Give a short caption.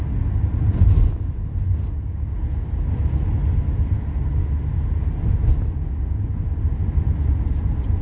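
Steady low road and engine rumble of a car driving, heard from inside the car.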